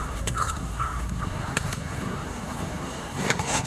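Kitchen knife cutting and scraping through the skin and flesh of a large seer fish, a few scratchy clicks that are loudest near the end, over a steady low buzz.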